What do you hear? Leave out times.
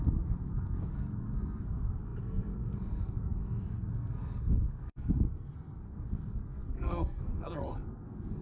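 Steady low rumble of wind buffeting the microphone on an open boat, with a few brief clicks and handling knocks.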